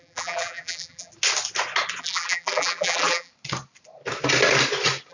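Cardboard and plastic card packaging being handled as a hockey card box is unpacked and packs are set down on a glass counter: a run of irregular crinkling and rustling, busiest near the end.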